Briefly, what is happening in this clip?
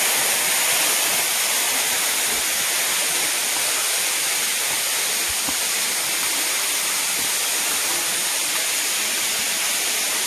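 Steady rushing noise of flowing water, even and unbroken, with a few faint low thumps.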